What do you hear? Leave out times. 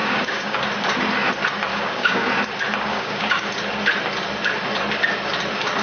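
Metal shaper running, its ram stroking back and forth as the tool cuts a bar.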